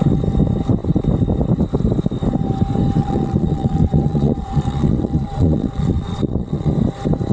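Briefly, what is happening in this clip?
Flite Ultra eFoil's electric motor and propeller whining at a steady pitch under a rush of wind and water noise.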